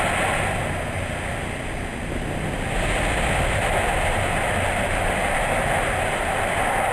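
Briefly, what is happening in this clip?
Wind blowing on the camera microphone.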